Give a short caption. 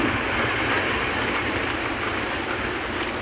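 Bus driving at speed: a steady mix of engine, tyre and wind noise heard at an open side window.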